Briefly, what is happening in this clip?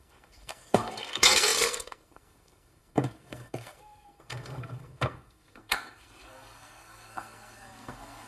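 A stainless steel dog bowl is handled on a plastic food bin: scattered knocks and metallic clinks.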